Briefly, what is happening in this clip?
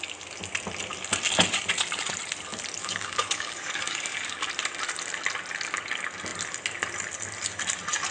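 Peeled hard-boiled eggs frying in hot oil in a pan.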